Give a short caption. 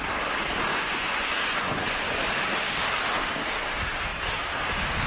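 Skis hissing and scraping over firm, wind-packed snow during a descent, with wind buffeting the microphone.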